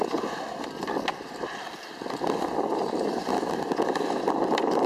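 Skateboard wheels rolling over a concrete skatepark bowl, a steady rolling noise with a few sharp clacks. It eases off about one and a half seconds in, then grows louder again as the board picks up speed.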